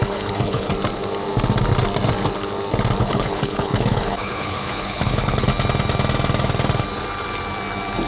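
KitchenAid electric hand mixer running, its twin beaters whipping vanilla butter cream in a glass bowl. The motor hums steadily, and the beaters rattle against the bowl in several louder stretches.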